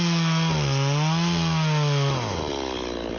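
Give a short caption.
Two-stroke top-handle chainsaw cutting through the trunk of an anjili tree.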